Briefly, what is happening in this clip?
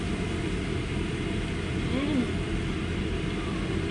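Steady low rumble of ventilation noise throughout.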